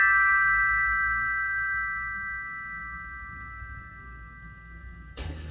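A chord of tuned metal chime bars ringing out after being struck, several clear tones sounding together and slowly fading, then cut off suddenly near the end.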